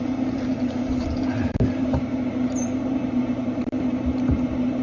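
Steady hum from a Traeger pellet grill's fan running, with a couple of short clunks from a hand-pumped hydraulic crimping tool squeezing a swage fitting onto stainless steel cable.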